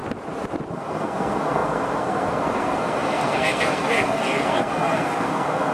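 Wind rushing over an open-top convertible and buffeting the microphone, with tyre and road noise, as the car drives along at speed. The rush grows a little louder about half a second in and then holds steady.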